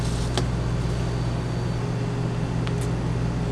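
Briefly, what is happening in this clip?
Steady low hum of kitchen equipment.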